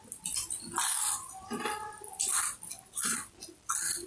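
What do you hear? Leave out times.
Eating by hand at close range: irregular crunching and chewing of fried papad, mixed with wet squishing of watered rice (panta bhat) being mashed with the fingers on a steel plate.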